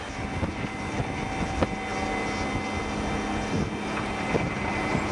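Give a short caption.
An engine running steadily, its hum slowly growing louder.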